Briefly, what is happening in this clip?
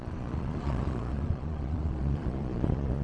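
Small waves breaking and washing foam up a sandy shore, with wind buffeting the microphone as a low rumble.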